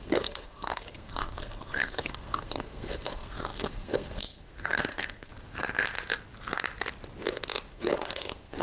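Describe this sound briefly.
Crunching into a microphone held close to the mouth as hard, brittle white sticks are bitten off and chewed.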